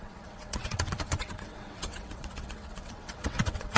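Computer keyboard clicking: a scatter of light, irregular key taps, with one sharper click near the end. A faint steady low electrical hum runs underneath.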